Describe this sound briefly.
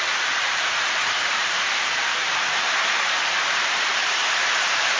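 Electric O-gauge model trains running on three-rail track: a steady, even rolling hiss with no clear beat.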